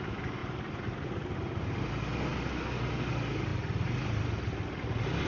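Motorcycle engine running steadily under way, over a steady rush of wind noise; the engine note grows stronger about one and a half seconds in.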